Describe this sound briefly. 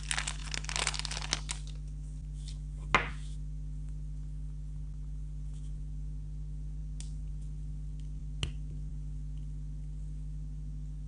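Clear plastic wrapper crinkling and tearing as a small plastic toy figure is unwrapped.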